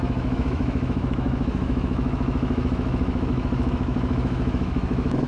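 Husqvarna 701 Supermoto's single-cylinder engine idling through an aftermarket Wings exhaust, with a steady, fast, even pulse.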